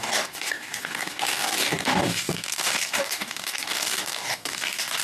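A small cardboard blind box being opened, with short clicks and rustles. From about a second in there is dense crinkling as the foil bag inside is pulled out and handled.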